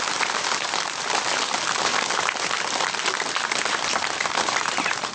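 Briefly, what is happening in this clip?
Outdoor crowd applauding.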